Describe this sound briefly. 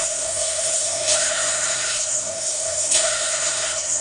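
Dyson DC07 Animal upright vacuum cleaner running with a steady high whine and airflow hiss, with a few sharp knocks along the way.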